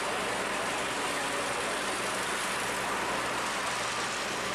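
Engines of parked fire engines and a water tanker truck running steadily, a constant engine drone under an even hiss with no breaks.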